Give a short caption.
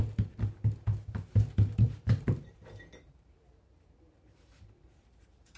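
A palm patting and flattening a piece of soft brioche dough on a kitchen countertop.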